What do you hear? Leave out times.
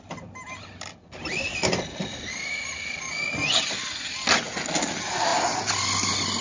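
DHK Zombie 8E brushless RC truggy being driven hard: the electric motor's high whine rises and falls again and again as it accelerates and slows, with noisy bursts as the tyres scrabble over concrete and gravel.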